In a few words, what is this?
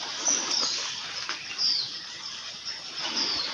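birds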